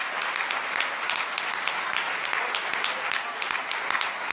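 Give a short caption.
Audience applauding.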